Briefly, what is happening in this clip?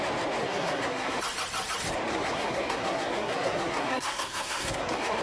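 An engine, loud and steady.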